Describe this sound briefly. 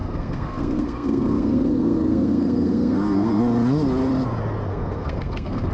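Dirt bike engine under hard riding, revving up and easing off over and over.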